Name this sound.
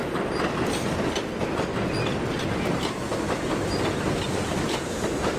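subway train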